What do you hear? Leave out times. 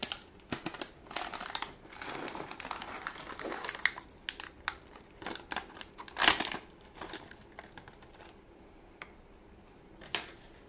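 Foil and plastic candy wrappers crinkling as gloved hands handle and tear open the packets. The rustling is dense with a few sharp snaps.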